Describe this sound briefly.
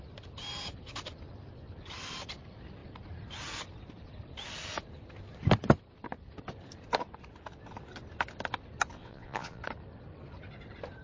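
Cordless drill-driver running in four or five short bursts as it drives screws into steel concealed cabinet hinges, with clicks and knocks of the hinges and plywood being handled.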